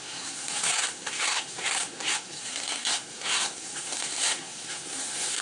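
A hairbrush pulled through a section of hair, making about ten faint brushing strokes.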